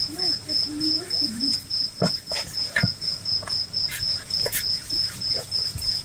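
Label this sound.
insect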